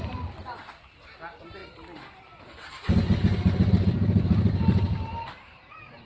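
Motor scooter engine running with a steady low exhaust note that dies away just after the start. About three seconds in it comes on again suddenly, runs for about two and a half seconds, then fades out.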